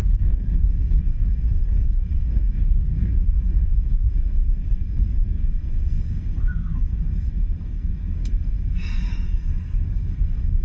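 Recovery van driving slowly along a snow- and ice-covered lane, heard from inside the cab: a steady low rumble of engine and tyres, with a brief hissy noise about nine seconds in.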